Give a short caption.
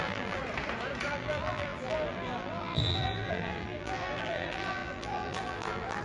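Voices calling out across a gym during a wrestling bout.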